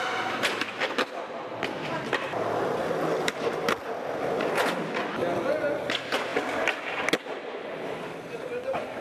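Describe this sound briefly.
Skateboard wheels rolling on concrete, broken by repeated sharp clacks of tails popping and boards slapping down as skaters attempt tricks.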